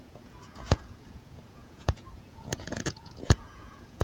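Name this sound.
clicks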